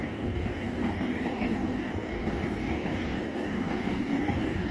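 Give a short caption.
DA-class diesel-electric locomotive and its carriages passing close, engine rumbling and wheels clattering on the rails.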